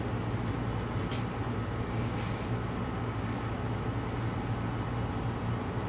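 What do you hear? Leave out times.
A steady low hum with an even hiss, unchanging throughout.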